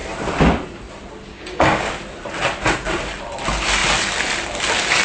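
Steel cookware being handled, with a few short knocks and clatters, the loudest about half a second in, then plastic packaging crinkling and rustling from about three and a half seconds in as the wrapped pot is brought up.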